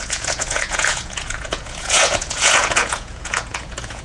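Shiny foil wrapper of a 2010-11 Playoff Contenders hockey card pack crinkling and rustling as it is opened and the cards are pulled out. The crackles come in an irregular run, loudest about halfway through.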